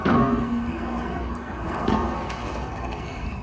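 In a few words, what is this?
impact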